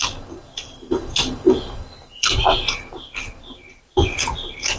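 Close-miked mouth sounds of a person chewing a mouthful of rice and chicken liver curry: wet lip smacks and chewing clicks in four short bursts with pauses between.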